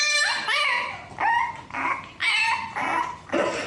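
French bulldog puppy yipping and whining: about six short, high-pitched calls, each bending in pitch.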